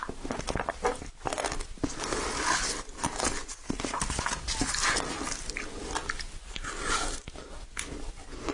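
Frozen passion fruit ice being crunched and chewed, and cracking as the slab is handled, close to a clip-on microphone: many irregular sharp cracks and crunches.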